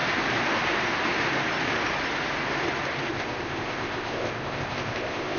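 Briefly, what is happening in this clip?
HO-scale model train, a C59 steam locomotive kit hauling a rake of passenger cars, running on the layout's track.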